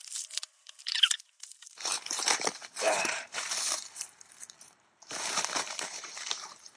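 White plastic shipping mailer being pulled open and crinkled by hand, in several bursts of crunchy rustling, the longest in the middle.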